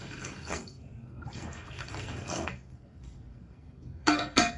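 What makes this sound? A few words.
pouring water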